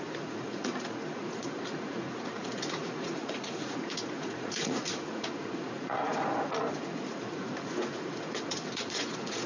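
Plastic shrink wrap being picked at and torn off a cardboard box: scattered sharp clicks and taps, the loudest about five seconds in, and a short crinkling rip of plastic just after six seconds.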